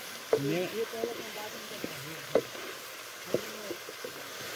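Meat sizzling as it fries in a blackened pot and is stirred with a wooden spatula. The spatula knocks against the pot three times.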